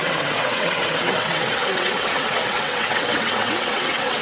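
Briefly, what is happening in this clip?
Spring water falling from a rock face into a pool: a steady rushing splash.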